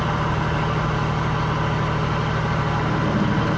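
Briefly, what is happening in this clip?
Heavy engine running steadily at idle: a constant low drone with a hum and no change in speed.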